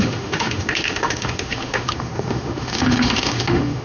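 Thick blended corn mixture being poured from a plastic blender jug into a pot of chicken broth: a soft pouring with small splashes and drips, louder for a moment about three seconds in.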